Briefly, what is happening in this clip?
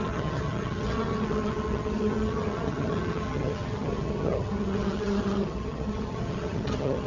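A swarm of honeybees buzzing as they forage: a steady, slightly wavering hum of many wingbeats.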